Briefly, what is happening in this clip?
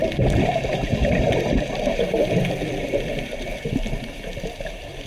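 Muffled underwater sound heard through a camera's waterproof housing: a low watery rumble with scattered sharp clicks.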